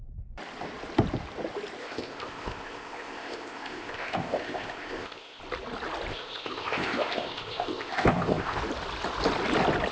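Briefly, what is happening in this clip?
Rushing, splashing water as a kayak runs through a shallow riffle, with scattered knocks.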